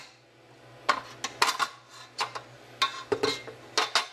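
A metal utensil clinking and scraping against a KitchenAid stand mixer's stainless steel bowl while batter is scraped down, with about ten sharp, irregular knocks.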